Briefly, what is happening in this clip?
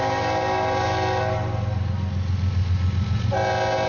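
A BNSF freight train's diesel locomotives run past with a steady low rumble while the lead locomotive's air horn sounds a chord in a long, long, short, long sequence, the standard grade-crossing signal.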